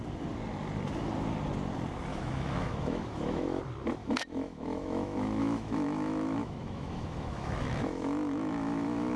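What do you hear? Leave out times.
KTM EXC-F 250's single-cylinder four-stroke engine revving hard and dropping again and again as the bike is ridden fast over dirt trails, heard from a helmet-mounted camera.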